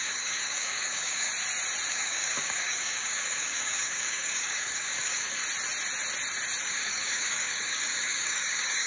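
Plasma cutter arc cutting steel plate: a steady, even hiss that cuts off near the end with a short pop and a couple of clicks.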